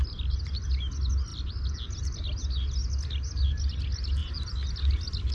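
Many small birds chirping at once, a dense run of short high chirps, over a steady low rumble.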